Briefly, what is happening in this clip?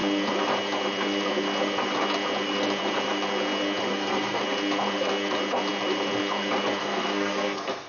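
Samsung WF8804RPA washing machine's drum motor whining steadily as it turns the drum in a rinse, with the wet sleeping bag sloshing and clicking inside.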